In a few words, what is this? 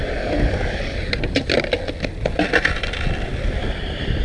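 skateboard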